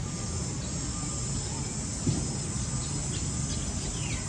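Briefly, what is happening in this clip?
Steady high-pitched chorus of insects, with a few short runs of quick falling chirps.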